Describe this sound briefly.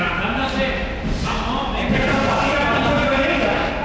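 Indistinct voices of several players calling out, echoing in a large sports hall, over running footsteps and repeated thuds on the hard floor and gym mats.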